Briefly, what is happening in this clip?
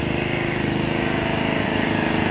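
Walk-behind lawn mower engine running steadily, growing gradually louder as the mower is pushed closer along the grass.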